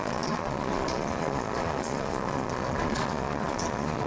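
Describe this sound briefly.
Pumped water falling onto a roof of corrugated metal sheets and wood, a steady rain-like patter with scattered sharper ticks of drops on the metal.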